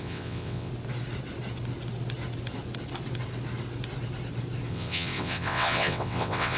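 Pencil scratching on paper in short, faint strokes as a name is written, under a steady low hum. A louder brief scrape comes about five and a half seconds in.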